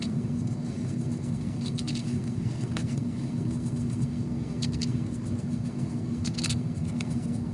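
Soft scratchy strokes of a small watercolour brush on journal paper, a handful of short dry ticks a second or two apart, over a steady low room hum with a faint constant tone.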